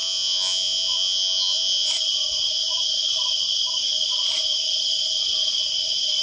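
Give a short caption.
Steady insect chorus of cicadas or crickets, several continuous high-pitched tones that hold throughout.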